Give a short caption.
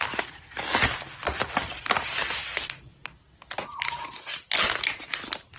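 Clear plastic sleeves crinkling and rustling as printed cards and photocards are handled and slid out, in irregular crackles with a few sharper crunches.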